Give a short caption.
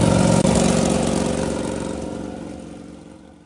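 Ducati Panigale V4 R superbike's V4 engine idling steadily through an Akrapovic race exhaust.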